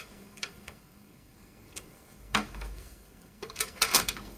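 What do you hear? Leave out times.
Irregular sharp plastic clicks and knocks as a comb busbar is pushed onto the terminals of a row of DIN-rail circuit breakers by hand.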